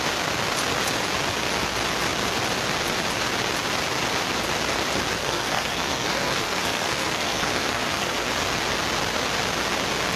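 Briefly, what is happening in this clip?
A steady, even rushing hiss with no breaks, like heavy rain.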